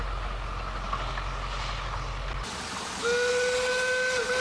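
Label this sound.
steam locomotive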